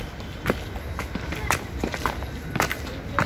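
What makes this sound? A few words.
footsteps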